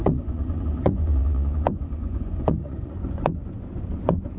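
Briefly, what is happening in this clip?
Small fishing boat at sea.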